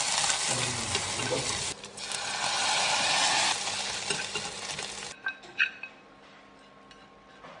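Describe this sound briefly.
Chopped shallots sizzling in hot oil in a small pan, stirred with chopsticks.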